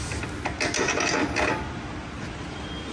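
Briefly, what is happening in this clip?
Metallic clicks and rattles of a pipe wrench working on a chrome exhaust bend pipe as it is fitted.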